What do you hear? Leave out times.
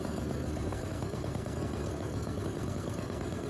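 Honda Express 49 cc two-stroke single-cylinder scooter engine running on a bench test, firing in a fast, even rhythm, its throttle worked by hand at the carburetor.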